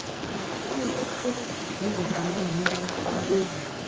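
Steady rush of flowing water in a rocky hot-spring stream. A faint voice murmurs about halfway through, and a single click comes shortly after.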